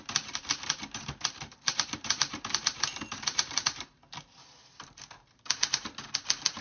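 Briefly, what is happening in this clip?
Hermes 3000 manual typewriter.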